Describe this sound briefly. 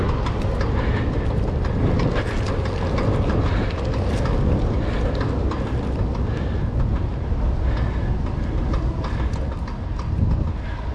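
Riding noise of a 700c single-speed bicycle: steady wind rush over the microphone and the narrow tyres rumbling on pavement, with scattered small clicks and rattles from the bike over the bumps.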